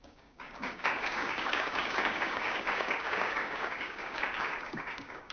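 Audience applause at the close of a speech, starting about half a second in and dying away near the end.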